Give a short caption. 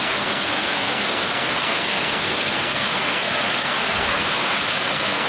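Waterfall cascading over rock steps: a steady, unbroken hiss of rushing water.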